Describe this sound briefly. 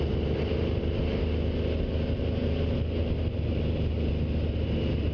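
Triumph motorcycle's engine running steadily at road speed, heard from the bike-mounted camera with wind and road rush over it.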